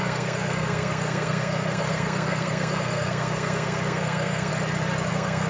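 Toyota 2E four-cylinder engine idling steadily, heard close up from the open engine bay.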